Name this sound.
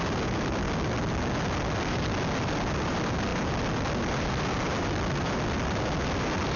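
electric race car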